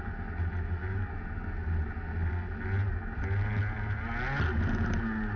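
Rotax Max 125cc single-cylinder two-stroke kart engine heard onboard at speed. Its revs rise and fall through the corners, with a climb and drop-off about four seconds in.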